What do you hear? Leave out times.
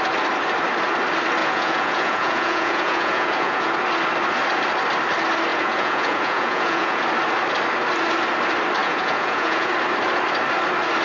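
FYD-32 milling machine running, milling a C45 steel part: a steady mechanical whine from the spindle and gearbox over a constant gritty cutting noise.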